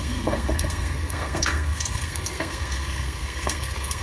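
Sesame oil heating on a low flame in a large aluminium pot, giving scattered small crackles and pops, with one sharper pop about one and a half seconds in. A steady low hum runs underneath.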